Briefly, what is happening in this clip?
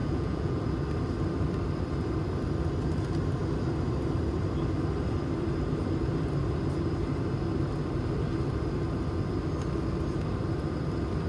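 Steady cabin noise of an Airbus A220 in flight, heard from a window seat inside the cabin: a low rumble of engine and airflow with a faint steady whine above it, unchanging throughout.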